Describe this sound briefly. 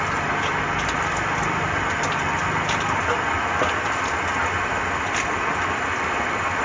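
Air injector and mixer running in a water tank: a steady motor hum over a constant hiss, with scattered crackling clicks throughout.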